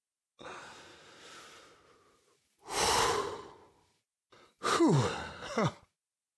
AS012949 relief
voice of user AS012949
comfort, solace, relief, male, human, man, vocal, voice, wordless, consolation, cheer